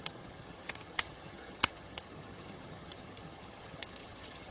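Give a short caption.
A small fire of wet twigs catching, crackling with sharp, scattered pops at irregular intervals.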